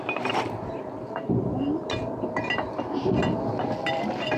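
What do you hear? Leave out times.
Kitchenware clinking and knocking as it is handled: a scatter of sharp clicks with a few brief rings.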